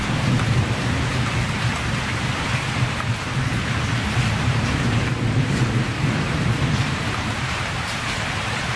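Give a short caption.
Steady storm rain.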